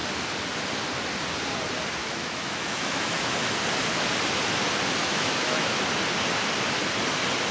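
Mountain creek waterfall rushing: a steady, even roar of falling water that gets slightly louder about two and a half seconds in.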